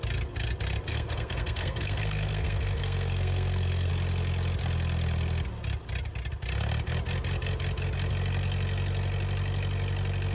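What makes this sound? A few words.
tractor engine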